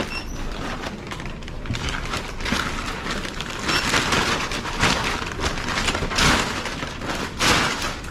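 A reusable nonwoven shopping bag rustling and crinkling as it is shaken open and handled, in a run of loud irregular surges.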